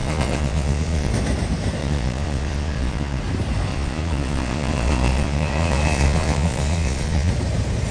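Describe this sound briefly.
Double-stack intermodal well cars rolling past on steel wheels: a loud, steady rumble of wheels on rail that holds without a break.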